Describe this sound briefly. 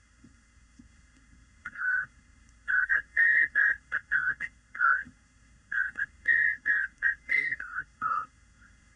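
A young woman whistling a tune through pursed lips.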